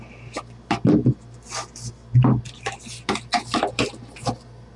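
Hands opening a small cardboard trading-card box and handling what is inside: a quick, uneven run of sharp clicks and taps with short rustling scrapes of cardboard and plastic.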